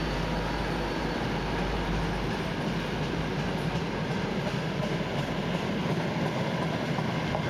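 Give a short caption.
Diesel-hauled freight work train passing close by.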